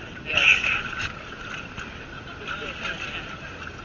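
Indistinct voices of a group of people talking, none of it clear words, with one louder voice about half a second in, over a steady outdoor background hiss.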